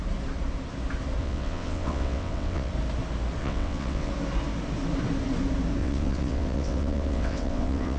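Interior ride noise of a Caltrain Stadler KISS electric multiple-unit train in motion: a steady low rumble of the car running on the rails, with a low steady hum that comes up about halfway through and a few light clicks.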